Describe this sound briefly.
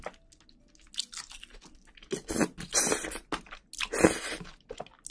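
Close-miked mukbang eating of Korean spicy braised seafood (haemul-jjim) with bean sprouts: crunchy chewing and wet mouth clicks throughout, broken by several longer slurps as strands are sucked in from the chopsticks.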